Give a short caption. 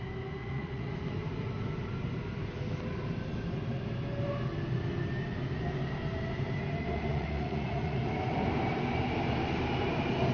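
Taipei Metro C321 train's variable-frequency traction inverter whining as the train accelerates away from a station.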